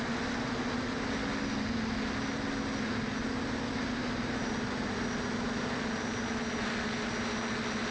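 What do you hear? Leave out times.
DJI Flame Wheel 450 quadcopter's brushless motors and propellers, heard close up from the onboard camera, humming steadily with the pitch wandering slightly up and down.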